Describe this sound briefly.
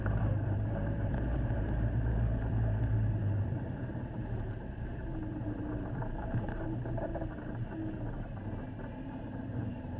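Steyr-Puch Haflinger's air-cooled flat-twin engine running as the vehicle drives over dirt tracks.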